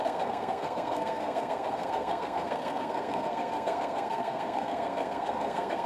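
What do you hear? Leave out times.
Brother HC1850 computerized sewing machine stitching steadily at an even speed through a programmed stitch sequence.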